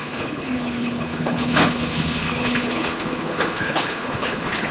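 Wok cooking on a restaurant stove: a steady low hum with a few sharp metal clinks and scrapes as the pan is handled.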